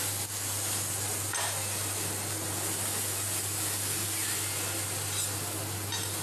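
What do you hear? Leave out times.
Scallops sizzling on a hot steel teppanyaki griddle, with metal spatulas scraping and tapping on the plate now and then.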